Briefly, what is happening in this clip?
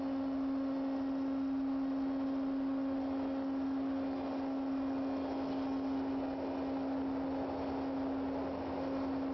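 Offshore drilling rig's drill-floor machinery running loudly and steadily, with a constant droning hum.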